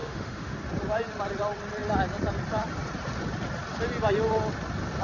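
A motor vehicle's engine and road noise running steadily under a man's voice, which talks in two stretches.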